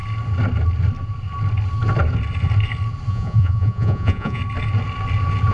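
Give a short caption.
Wind buffeting the action-camera microphone and water rushing past a Nacra 17 racing catamaran under sail.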